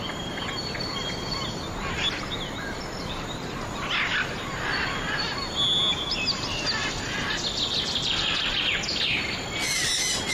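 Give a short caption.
Several birds calling and singing: repeated trills and short chirps over a steady outdoor background.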